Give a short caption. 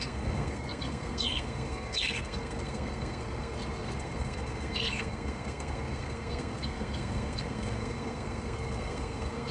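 Flock of budgerigars giving short, scattered chirps, with wing flaps as birds fly down to the flock, over a steady low rumble.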